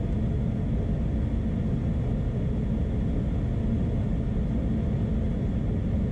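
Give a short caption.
Goodman gas furnace running at low fire, its burners and draft inducer motor making a steady low rumble with a constant hum.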